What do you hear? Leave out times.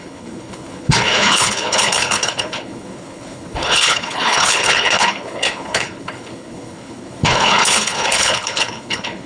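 Balls of a four-bit Rule 110 marble computer rolling through its machined aluminium tracks and clacking against the flippers and links.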